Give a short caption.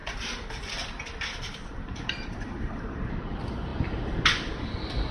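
Light metallic clicks and taps of hand tools working on a signboard's metal fittings.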